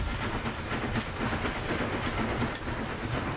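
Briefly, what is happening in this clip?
LMS Fowler 3F 'Jinty' 0-6-0 tank engine working hard with a passenger train, its exhaust beating in an even rhythm with steam hiss.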